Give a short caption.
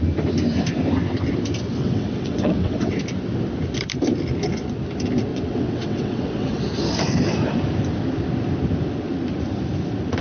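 City street traffic heard from a moving bicycle: cars and vans passing with a steady low rumble, over frequent light rattles and clicks.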